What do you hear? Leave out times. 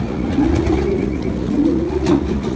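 Domestic racing pigeons cooing, several at once.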